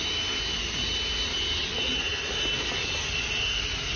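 Agaro CV1077 handheld car vacuum cleaner running steadily with a high whine as its nozzle is passed over a rubber boot mat.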